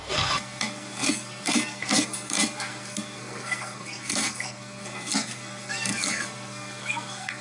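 Kitchen knife chopping an onion on a wooden cutting board: a run of sharp knocks as the blade strikes the board, about two a second at first, then fewer and more spread out.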